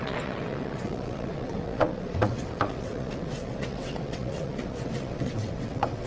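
Table tennis ball clicking sharply off bats and table, three quick clicks about two seconds in and three more near the end, over a steady murmur of the arena crowd.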